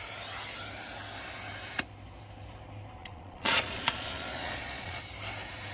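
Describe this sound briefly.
Oxy-fuel gas torch hissing as its flame is played on a truck wheel hub. The hiss swells loud and falls back again and again, with a few sharp clicks in between.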